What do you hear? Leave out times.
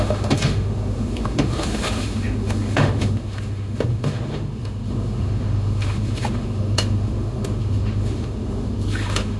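A thick egg-and-sour-cream mixture poured slowly from a glass bowl into a steel pot of soup while a metal ladle stirs it: liquid sloshing and dripping, with light clicks of the ladle against the pot.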